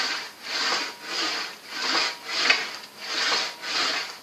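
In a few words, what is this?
English wheel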